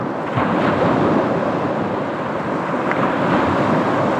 Wyspa Sobieszewska, Gdańsk, Poland - Morze ranek
Morze ranek rec. Rafał Kołacki
9 July 2015, 04:13